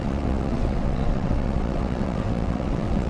Sound on the ferry deck
6 March 2009